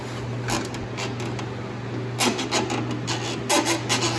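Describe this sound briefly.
Cable and a wire hook being worked through a hole in a Jeep Wrangler's body panel.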